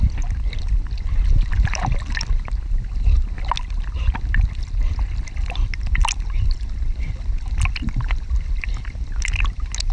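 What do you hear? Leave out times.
Lake water sloshing and splashing around a swimming Dutch Shepherd, heard from a camera on its back.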